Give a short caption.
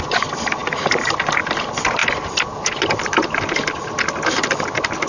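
Small irregular clicks and ticks of screws being turned out and metal mounting brackets being handled on a PC motherboard, as the water-cooling brackets around the CPU socket are unscrewed.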